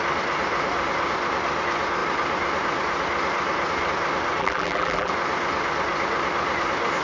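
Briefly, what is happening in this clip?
DD51 diesel locomotive idling close by: a loud, steady engine drone with several held tones.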